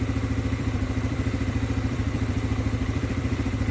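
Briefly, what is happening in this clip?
CFMOTO Cforce 600 ATV's single-cylinder engine idling steadily at about 1,600 rpm, its exhaust beating in a fast, even pulse. The engine is still cold, so the idle is raised.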